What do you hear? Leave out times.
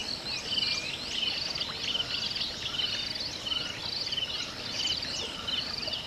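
Outdoor natural ambience: a steady chorus of high chirping calls repeated in a regular pulse.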